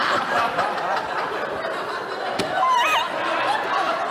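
Studio audience laughing together, with a woman laughing loudly among it and a short high laughing cry about three seconds in.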